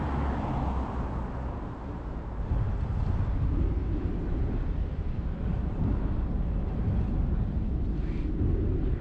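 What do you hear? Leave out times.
Wind buffeting the microphone of a bicycle-mounted camera, over steady road noise from riding along a wet street.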